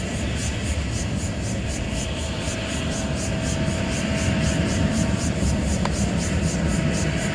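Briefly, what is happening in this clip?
Boeing 787-9 Dreamliner's jet engines running on the runway.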